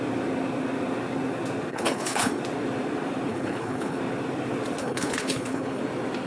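Steady machine hum, with two short clusters of crisp crackling clicks about two seconds in and again after five seconds, from the crepe's paper wrapper handled in gloved hands.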